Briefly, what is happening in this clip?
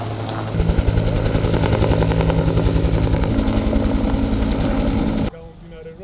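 Helicopter running loudly overhead, a steady engine hum under a fast rotor beat, the sound changing abruptly several times as shots cut.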